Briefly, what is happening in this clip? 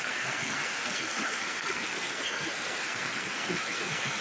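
Rocky mountain stream running over stones: a steady hiss of flowing water.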